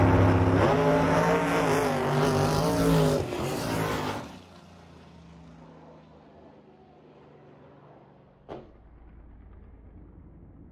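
Pro Mod drag car's V8 at full throttle on a hard launch, its pitch climbing and stepping up through the gears, then dropping off suddenly about four and a half seconds in to a faint distant rumble as the car pulls away down the track. A single sharp knock about eight and a half seconds in.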